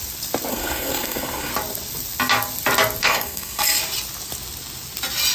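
Food sizzling on a flat-top griddle while a metal spatula scrapes across the steel plate, turning tater tots and diced peppers. There is a cluster of sharp scrapes about halfway through and another near the end.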